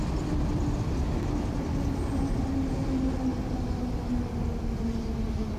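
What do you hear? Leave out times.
Budapest HÉV suburban electric train running past close by: a steady low rumble.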